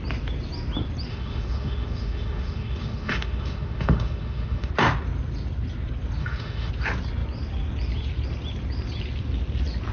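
A bird singing outdoors: a long run of short, evenly repeated high notes, about two a second, over a steady background hum. A single sharp click about four and a half seconds in is the loudest sound, with a few softer clicks around it.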